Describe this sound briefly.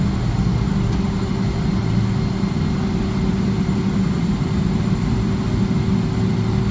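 Cabin noise of a Boeing 777-300ER taxiing, heard from inside beside the wing: a steady low hum from its GE90-115B engines at idle thrust, with a few steady tones in it. A faint high whistle falls slowly in pitch in the last part.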